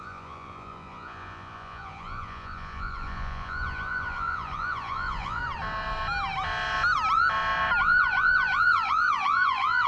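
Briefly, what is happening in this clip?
Emergency vehicle sirens: a slow wailing siren from the departing fire engine fades.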